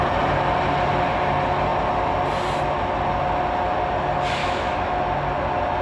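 EMD SD70M-2 diesel locomotive at the rear of a loaded coal train running as it moves away, fading slowly, with a steady whine over a pulsing engine throb. Two short hisses come about two and a half and four and a half seconds in.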